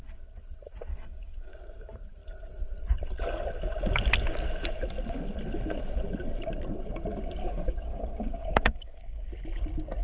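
Muffled underwater sound picked up through an action camera's waterproof housing: a steady low rumble of water moving past it, with a denser gurgling setting in about three seconds in. Two sharp clicks are heard, about midway and near the end.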